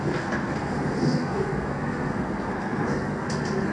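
A steady low rumble of background noise, with faint scratchy strokes of a marker writing on a whiteboard.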